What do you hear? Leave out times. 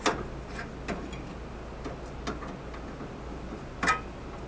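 Scattered light clicks and taps of a screwdriver working screws out of a metal equipment module in a Simplex 4100 fire alarm panel.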